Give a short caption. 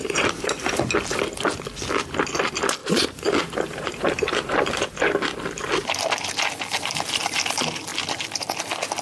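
Close-miked eating sounds of spicy instant ramyeon, sped up to double speed.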